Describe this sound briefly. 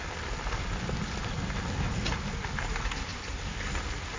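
Chicken pieces sizzling and crackling on a hot cast-iron cauldron-lid griddle, a steady frying hiss.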